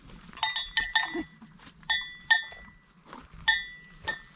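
Metal bells hung on herd animals clanking in an irregular series of ringing strikes as the animals walk along.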